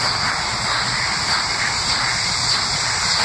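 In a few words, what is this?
insects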